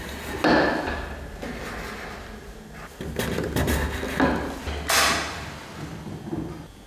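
Handling noise from the brass Helmholtz resonators of a Koenig harmonic sound analyser being adjusted by hand: light metal knocks and sliding scrapes. The sharpest knock comes about a second in, with two more close together a little past the middle.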